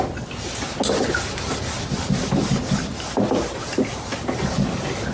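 A whiteboard being wiped clean with an eraser: several short scrubbing strokes across the board, the sharpest at the start, about half a second in and around three seconds in, with softer rubbing between.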